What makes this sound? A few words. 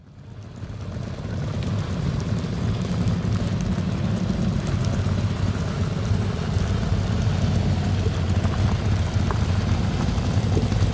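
motorcycle engine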